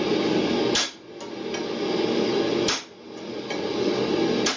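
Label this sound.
hammer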